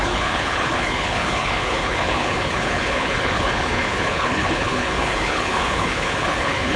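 Hair dryer blowing steadily in a salon. It cuts off suddenly near the end and a quieter low hum takes over.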